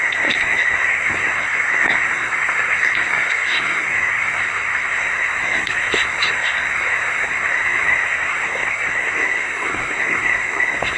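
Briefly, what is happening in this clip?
Steady rushing of a nearby creek.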